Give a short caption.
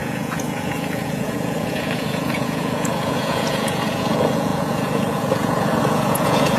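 A distant motor running steadily, its low hum slowly growing louder.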